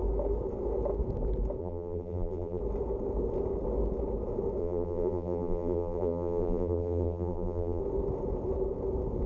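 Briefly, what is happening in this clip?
Wind rushing over the microphone of a camera on a moving bicycle, with the tyres rolling on an asphalt path.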